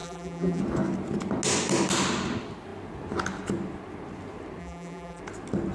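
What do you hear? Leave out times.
Laser-cut plywood parts of a UGEARS Wolf-01 model pistol being handled and pressed together: irregular taps, clicks and short scrapes of wood on wood, a few of them louder.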